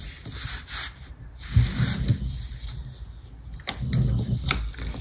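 Paper planner stickers being handled, peeled and pressed onto a page: light papery rustling with a few small clicks and taps.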